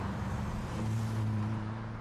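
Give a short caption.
Cars accelerating past one after another: first a Mercedes-AMG A45's turbocharged four-cylinder pulling away.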